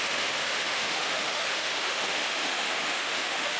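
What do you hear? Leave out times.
Waterfall pouring down a steep rock face close by: a steady, loud rush of falling and splashing water.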